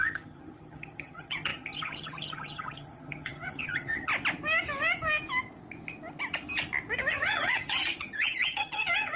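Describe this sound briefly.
Indian ringneck parakeet calling in bursts of chattering squawks and chirps.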